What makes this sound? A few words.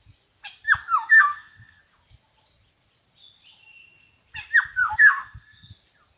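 oriole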